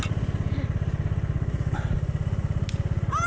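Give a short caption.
A small motorbike engine idling steadily.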